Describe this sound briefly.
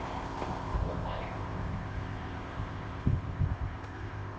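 Urban street background: road traffic going by.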